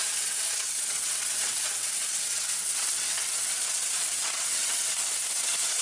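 A skillet of flaming cognac over the steak pan juices, hissing and sizzling steadily as the alcohol burns off.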